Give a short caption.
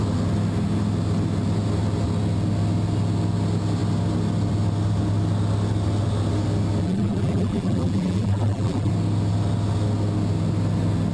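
Bristell light sport aircraft's piston engine and propeller running steadily in flight, heard from inside the cockpit.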